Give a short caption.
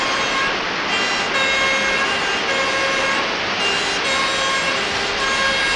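Emergency-vehicle two-tone siren alternating between a high and a low note over a loud, steady rushing noise.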